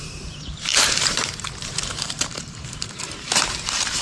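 Crunching and rustling of leaf litter and loose stones underfoot on a muddy riverbank, in short scattered crackles, with a cluster about a second in and another near the end.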